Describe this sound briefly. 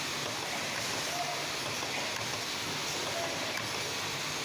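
Automatic eyedrop bottle packing line running: a steady machine noise from the conveyor and bottle-feeding equipment, with a low steady hum underneath.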